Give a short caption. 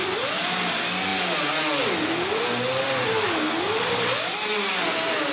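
A small right-angle grinder with a worn-down grinding wheel grinding steel, opening out a round hole in a sheet-steel hood.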